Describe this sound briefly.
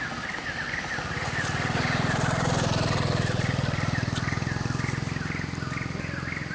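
Birds chirping in quick runs of short, repeated notes.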